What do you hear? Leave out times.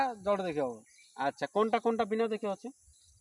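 Steady high-pitched drone of insects under a man's voice speaking in short phrases.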